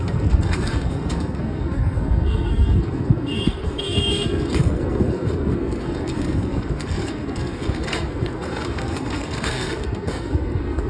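Paper rustling and crackling as a folded instruction leaflet is opened and handled, over a steady low background rumble. A few short high chirps come about two to four seconds in.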